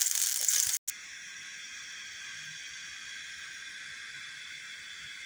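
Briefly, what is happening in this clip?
Oil sizzling on a hot non-stick tawa as it is spread with a silicone basting brush.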